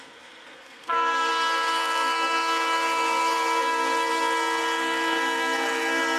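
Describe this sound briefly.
Alco diesel locomotive's multi-chime air horn blowing the grade-crossing signal as the train approaches.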